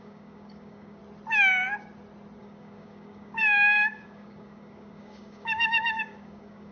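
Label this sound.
parrot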